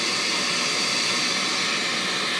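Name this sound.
steam vent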